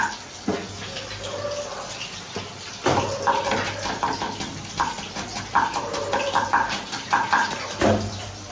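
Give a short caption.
Kitchen knife slicing a tomato on a wooden chopping board, the blade ticking against the board with each cut, over voices in the background.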